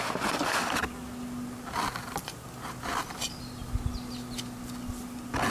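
Dry, clumpy garden soil crunching and scuffing as bean seeds are pressed into it by hand. Quieter in the middle, with a faint steady buzz; louder, denser scuffing near the end as the person shifts along the row.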